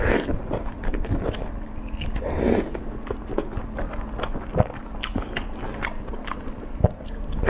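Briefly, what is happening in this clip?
Close-miked eating of glazed chicken thighs: wet chewing and small mouth clicks throughout.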